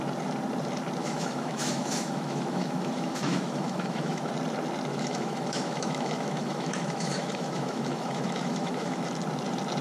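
Steady kitchen hum under a pot of curry simmering on the hob, with a single sharp knock about three seconds in and light clinks of a utensil on the pot a couple of seconds later.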